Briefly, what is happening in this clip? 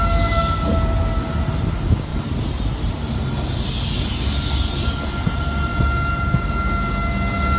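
High Speed Train approaching and running slowly past along the platform line.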